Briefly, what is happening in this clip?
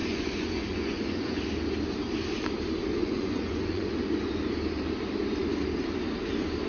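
Steady din of many pigeons cooing together, blending into a continuous low drone.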